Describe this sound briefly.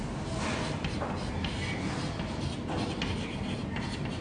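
Chalk writing on a chalkboard: faint scratching strokes and light taps as the letters are formed.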